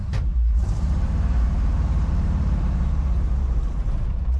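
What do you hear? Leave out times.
1964 Ford pickup's engine running as the truck pulls away and drives, heard from inside the cab: a loud steady low rumble.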